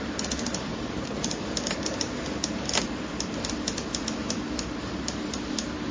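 Light, irregular clicks and ticks as a dye applicator is pressed and run along a leather welt strip, blacking its edge, over a steady low hum.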